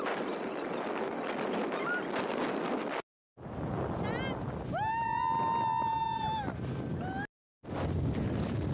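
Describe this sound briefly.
Wind buffeting the microphone and the rush of a speedboat running fast over open sea.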